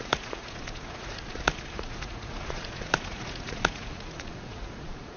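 Footsteps on a dry woodland path strewn with leaves and twigs, with four sharp crackles underfoot over a steady outdoor hiss.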